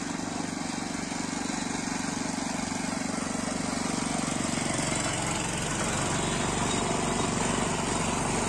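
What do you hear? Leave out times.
Motor-driven sugarcane crushing machine running steadily, its belt, gears and rollers turning as cane stalks are fed through and pressed for juice.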